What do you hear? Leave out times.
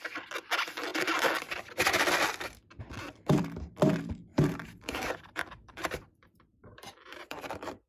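Hands handling rubber balloons, with rubbery scraping and several sharp knocks.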